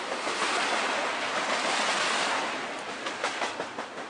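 Norfolk Southern double-stack intermodal train's well cars rushing past close by: a steady rushing noise that swells about two seconds in, with a few sharp clacks from the wheels near the end.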